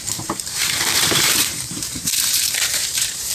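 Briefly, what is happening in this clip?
Dry leaf litter crackling and rustling in irregular bursts as a wire-mesh snake trap lying in it is handled.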